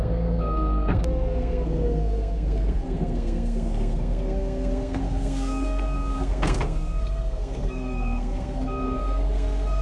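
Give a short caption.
Caterpillar skid steer's diesel engine working under load.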